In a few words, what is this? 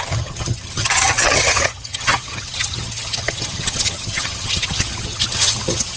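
shovel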